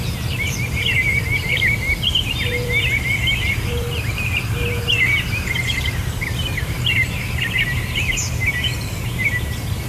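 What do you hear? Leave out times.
A dense chorus of many small birds chirping in quick, short calls over a steady low hum.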